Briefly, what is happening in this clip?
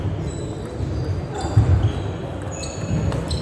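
Table tennis ball knocking on bats and table during play.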